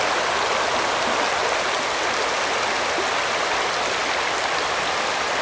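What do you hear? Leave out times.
Shallow river water running steadily over a cobble riffle, a soft, even rush of small ripples and trickles.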